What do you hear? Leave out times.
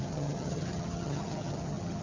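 A steady low engine hum over a broad hiss, with no rise or fall.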